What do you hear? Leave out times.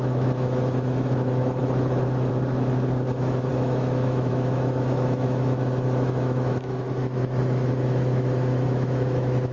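Cessna 162 Skycatcher's four-cylinder Continental O-200 engine and propeller droning steadily in level flight.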